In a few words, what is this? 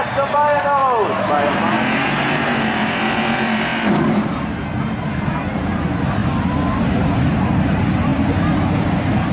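car engine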